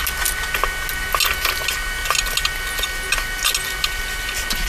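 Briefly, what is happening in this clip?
Light, irregular metallic clicks and ticks of steel spokes knocking against the rim and hub as a Brompton rear wheel is laced by hand.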